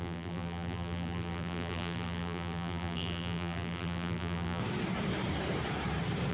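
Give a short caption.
Motorcycle riding in city traffic, heard from the rider's seat.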